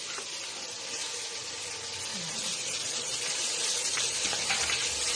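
Minced garlic and ginger sizzling in melted butter in a steel pan, a steady frying hiss that grows a little louder.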